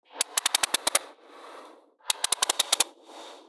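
Small neodymium magnetic balls snapping together in two quick runs of about eight sharp clicks each, each run followed by a softer rattle of balls rolling and shifting against one another.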